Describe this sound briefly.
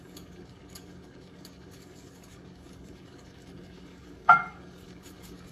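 Wooden spoon stirring chicken and tomatoes in a nonstick pan, with faint scraping and sizzling and scattered light knocks over a steady low hum.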